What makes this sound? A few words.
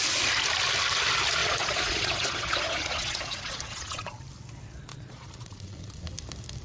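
water pouring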